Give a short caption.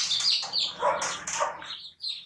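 Rapid, high-pitched chirps and squeaks from a small animal, close together throughout.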